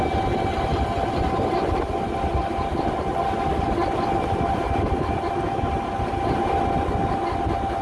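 Battery-powered auto-rickshaw on the move, heard from inside: steady rumble of road and body rattle, with a thin steady motor whine.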